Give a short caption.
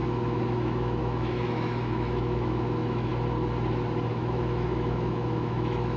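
Frigidaire over-the-range microwave oven running, a steady electrical hum with a faint low pulsing, while heating food in an aluminum tray with no arcing or sparking from the metal.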